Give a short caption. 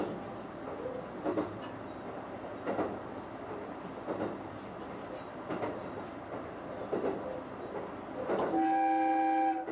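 Diesel railcar running along the track, its wheels clicking over the rail joints.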